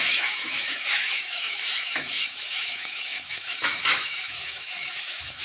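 Onions and chopped tomatoes sizzling in oil in a kadhai, with a steel spatula scraping and knocking against the pan a few times as they are stirred.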